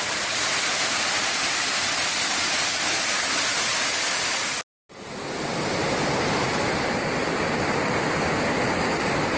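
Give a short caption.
Rushing white water of a rocky stream and small waterfall: a steady, even roar of water.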